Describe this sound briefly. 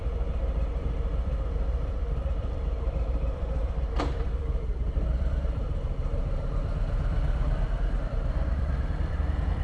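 2019 Harley-Davidson Low Rider's V-twin engine running at low speed, with a strong steady rumble.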